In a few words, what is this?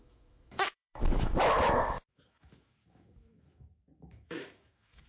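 dog fart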